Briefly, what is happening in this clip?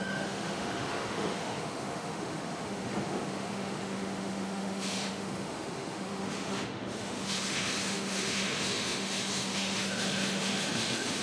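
Foundry casting machinery running with a steady hum and hiss.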